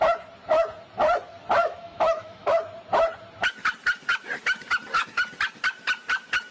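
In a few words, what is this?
dog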